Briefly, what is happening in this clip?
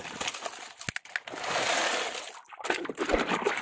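Water sloshing and splashing as a hand moves plastic toy trucks through shallow muddy water, with a few light knocks of plastic.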